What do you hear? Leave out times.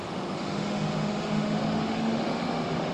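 A passing vehicle's engine.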